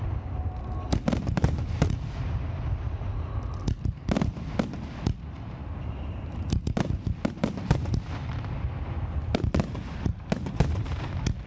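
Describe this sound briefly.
Aerial fireworks display: a dense, continuous run of shell bursts and booms with crackle.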